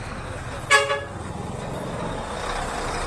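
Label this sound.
car horn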